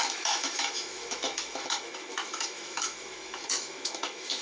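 Spoon clinking and knocking against a stainless steel saucepan and the eggs in it while the eggs are stirred in water: irregular clinks, the loudest about half a second in.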